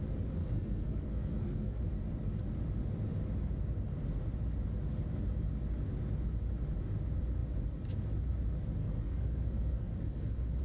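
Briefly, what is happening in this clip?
Steady cabin noise of an Airbus A320 airliner in flight: the low rumble of the engines and rushing air, heard from inside the cabin, with a faint steady hum.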